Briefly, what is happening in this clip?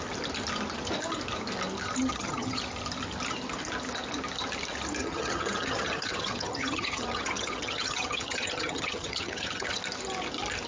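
Copper tiered water fountain running: thin streams of water trickling and dripping from one copper bowl into the next, a faint, steady patter of small splashes.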